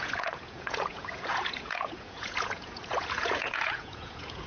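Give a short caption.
Shallow rocky stream trickling steadily.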